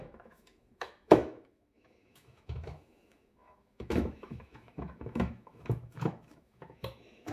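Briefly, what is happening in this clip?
Plastic clunks and clicks as a food processor's bowl and lid are handled and locked on.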